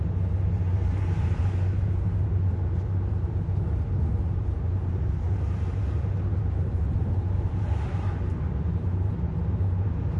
This is the recording I made while traveling in a bus in 500t. 500t is one of the longest bus routs in İstanbul.